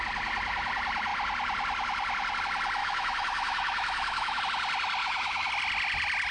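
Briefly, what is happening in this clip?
UK emergency vehicle sirens in turn. First an ambulance siren cycling rapidly.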